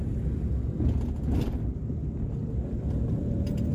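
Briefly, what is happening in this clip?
A car driving: steady engine and road-noise rumble.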